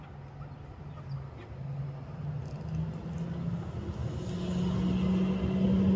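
A steady mechanical hum, like a motor or engine, that rises in pitch and grows louder over the second half.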